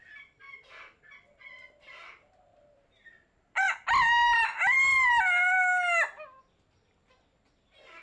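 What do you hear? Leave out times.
Chickens clucking in short, scattered calls.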